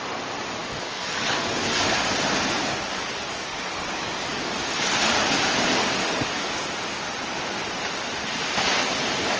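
Small sea waves washing onto a sandy shore. The surf swells and fades about three times.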